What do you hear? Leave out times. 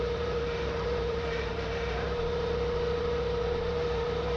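Engine running steadily at a constant speed: an even whine over a hiss, with no change in pitch.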